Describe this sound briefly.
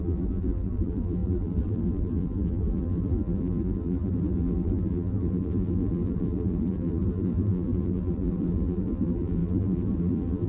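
Steady low rumble of a Boeing 737-800's CFM56 turbofan engines and rushing air, heard from inside the passenger cabin; it holds even throughout, with no change in pitch or level.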